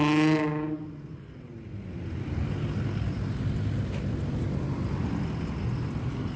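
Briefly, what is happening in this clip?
Traffic of cars and trucks running at low speed.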